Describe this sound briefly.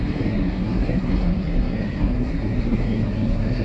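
Steady road noise of a car at highway speed, heard from inside, with tyre and engine drone.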